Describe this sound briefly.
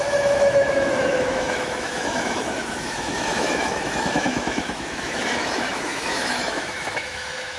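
EU07 electric locomotive hauling a passenger train through a station at speed.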